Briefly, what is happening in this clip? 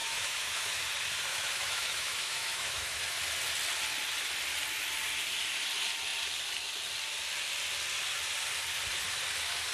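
Model trains running fast around the layout: a steady rushing hiss of wheels on the track, with a faint steady whine.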